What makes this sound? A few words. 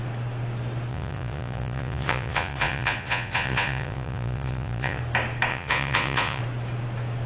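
tapping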